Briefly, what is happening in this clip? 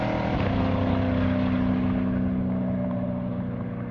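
V8 muscle cars approaching and accelerating past at full throttle.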